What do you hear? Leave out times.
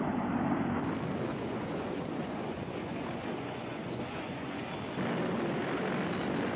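CH-53E Super Stallion heavy-lift helicopters running loud and steady, rotor and turbine noise as one hovers and lifts away with a vehicle slung underneath. The sound changes suddenly a few times as the footage cuts between shots.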